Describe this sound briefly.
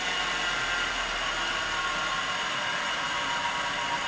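1997 Nissan Altima's 2.4-litre four-cylinder engine idling just after start-up, loud and steady with a whine.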